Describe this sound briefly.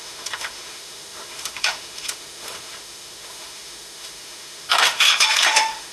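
Scattered light clicks and knocks.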